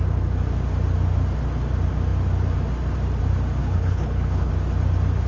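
Car engine idling steadily, a low even hum heard from behind the car.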